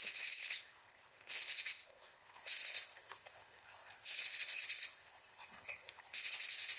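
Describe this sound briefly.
Songbird calls for masteran training.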